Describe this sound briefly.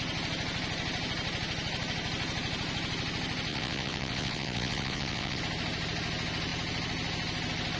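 Sawmill band saw running and cutting through a pine beam: a steady machine hum with the hiss of the blade in the wood.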